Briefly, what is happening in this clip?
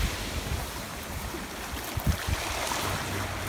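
Atlantic surf breaking on a sandy beach.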